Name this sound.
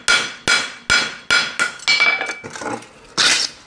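hammer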